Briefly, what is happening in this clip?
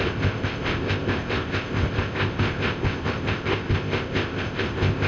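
Freight train cars rolling steadily past on the rails, a continuous loud rumble of steel wheels on track.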